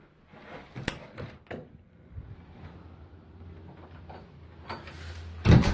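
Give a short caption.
Front door being handled.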